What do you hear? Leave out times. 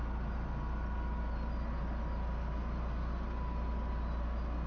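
Universal U650 tractor's four-cylinder diesel engine running steadily, with a faint steady whine above the drone.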